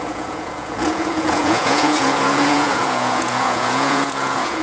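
Gas engine of a frame-mounted power ice auger running, revving up about a second in and holding a high steady speed, then dropping back near the end, as the auger is drawn up out of the freshly drilled hole.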